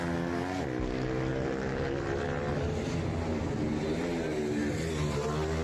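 Pit bike racing motorcycles' single-cylinder engines revving through a corner: the pitch drops sharply about half a second in as the rider shuts off, then runs steadily and climbs again near the end as the next bike comes through.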